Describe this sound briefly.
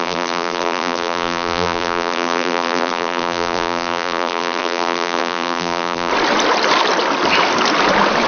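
River current flowing and lapping close by, a steady rush of moving water with no breaks.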